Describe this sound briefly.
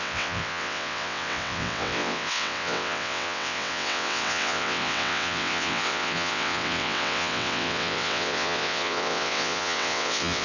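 Heavy rain pouring steadily.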